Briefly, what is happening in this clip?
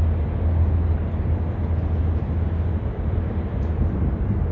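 Steady outdoor background noise dominated by a low, fluctuating rumble, with no distinct events.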